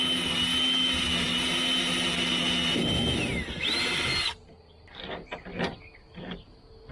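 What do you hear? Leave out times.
Cordless drill boring a bolt hole through a pine canoe yoke, its motor whining at a steady pitch.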